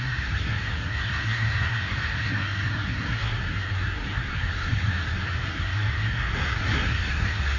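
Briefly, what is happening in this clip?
ATV engine running steadily as the quad rides along a trail.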